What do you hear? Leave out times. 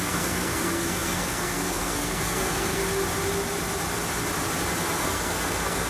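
Plane Train automated people mover running through a tunnel as it pulls away from a station.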